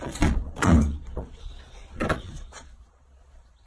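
A car door opening and being shut, with sharp knocks and thuds. The loudest comes just under a second in and another just after two seconds.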